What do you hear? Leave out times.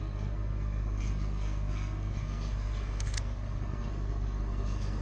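Engine running steadily, its pitch stepping up and down several times, with occasional sharp clicks.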